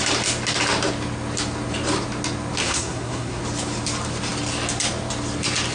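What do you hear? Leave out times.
Gift box and its wrapping paper being handled and opened.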